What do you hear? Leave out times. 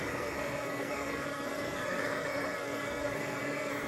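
Craft heat tool running steadily, blowing with a rushing sound and a faint even motor whine, drying freshly sprayed ink on watercolour paper.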